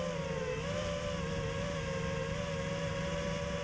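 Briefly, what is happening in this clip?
FPV quadcopter's electric motors and propellers whining steadily at cruising throttle.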